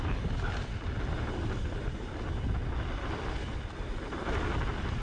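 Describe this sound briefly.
Mountain bike descending a dirt trail.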